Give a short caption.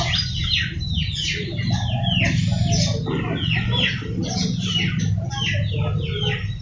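Chickens clucking, with a dense, continuous chatter of short, high, falling chirps.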